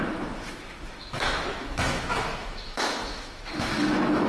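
Sharp smacks of boxing punches landing, three of them about 1.2, 2 and 3 seconds in, with gloves striking headguard and body.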